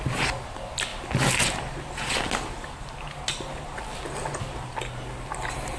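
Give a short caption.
Close-miked mouth sounds of a person chewing a mouthful of nasi Padang, rice with beef rendang: small wet clicks and smacks.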